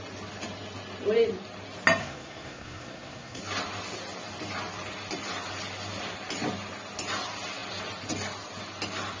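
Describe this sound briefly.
Metal spatula stirring and scraping in an aluminium kadai, tossing paneer cubes and vegetables in a sizzling sauce, with irregular knocks of the spatula against the pan.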